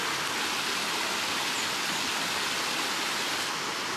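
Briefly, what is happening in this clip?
Rushing river water, a loud steady hiss that shifts slightly in level a few times.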